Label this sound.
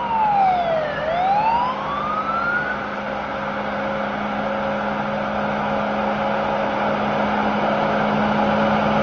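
fire engine siren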